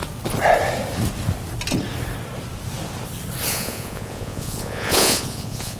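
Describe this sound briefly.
Bible pages being turned and loose sheets of paper rustling on a wooden pulpit, in a series of short rustles and light knocks, over a low steady room hum.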